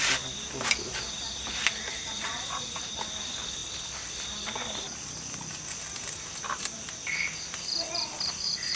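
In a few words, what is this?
crickets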